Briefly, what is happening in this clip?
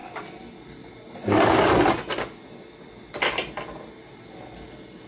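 Electric sewing machine stitching in short stop-start runs while gathers are set by hand.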